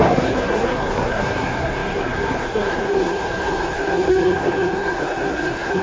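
Osaka Municipal Subway 66 series train's Mitsubishi IGBT VVVF inverter and traction motors whining in several tones that fall steadily in pitch as the train slows under braking, over rumbling wheel and rail noise.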